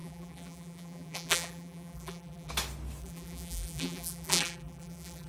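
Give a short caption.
Short-nap paint roller spreading emulsion paint on a smooth wall.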